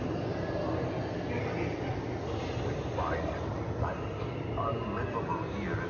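A steady low rumble inside the Haunted Mansion dark ride, with faint, indistinct voices about two and a half to four and a half seconds in.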